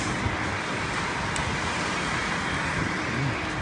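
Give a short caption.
City street traffic noise, steady.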